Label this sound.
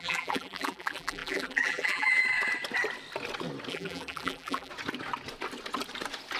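rooster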